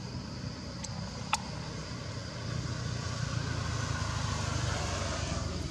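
A motor vehicle running past on the road, its low engine rumble growing louder about two and a half seconds in. A single sharp click sounds a little before that.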